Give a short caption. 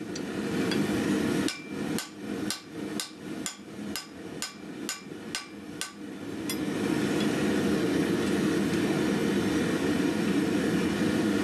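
Hand hammer striking a red-hot steel habaki on an anvil during forging.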